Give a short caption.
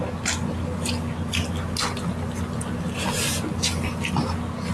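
Close-miked eating: chewing and mouth sounds with scattered sharp clicks and taps as grilled skewers and rice are handled at the table, over a steady low hum.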